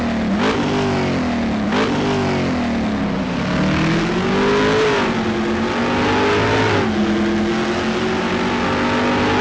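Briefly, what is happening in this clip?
Car engine accelerating hard through the gears.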